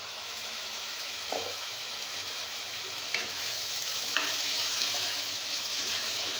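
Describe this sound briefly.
Thick mushroom curry sizzling in a pan while being stirred with a wooden spoon.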